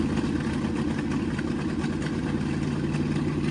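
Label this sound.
boat engine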